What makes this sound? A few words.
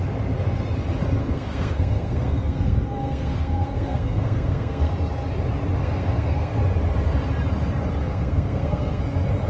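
freight train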